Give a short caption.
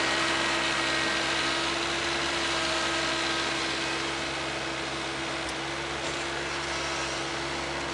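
Kioti CS2210 sub-compact tractor's 22 hp diesel engine running steadily at working speed, powering a rear-mounted 48-inch snowblower as it clears snow, with a steady whine over the engine.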